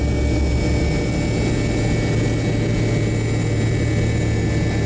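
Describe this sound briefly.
Pratt & Whitney JT8D-219 turbofan of an MD-88, heard inside the cabin right beside the rear-mounted engine: a steady whine over a deep hum while taxiing.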